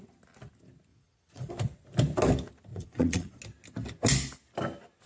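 A hand PEX crimping tool being worked on a copper crimp ring around PEX tubing: after a quiet first second and a half, a run of irregular clicks, clunks and rustles, the loudest about four seconds in.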